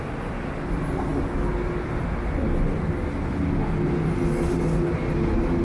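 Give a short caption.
Traffic noise on a city street, a steady low rumble.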